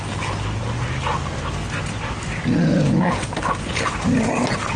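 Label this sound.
dog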